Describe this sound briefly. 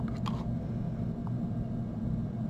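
A few faint, light taps of a fingertip on a tablet's touchscreen keyboard, spread out over a steady low hum.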